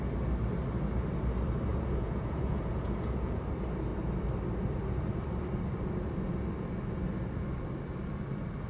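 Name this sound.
car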